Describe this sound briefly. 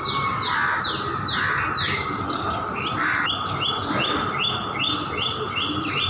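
Small birds chirping throughout.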